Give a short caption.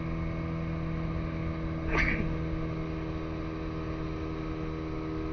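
Small motorboat's engine running at a steady pitch while the boat is under way, with a few short knocks.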